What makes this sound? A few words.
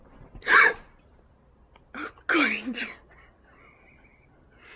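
sneeze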